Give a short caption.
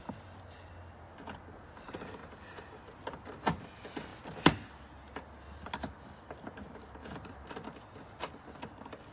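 Scattered clicks and taps of a metal socket wrench on bolts and trim while bolts are fitted in a car's boot.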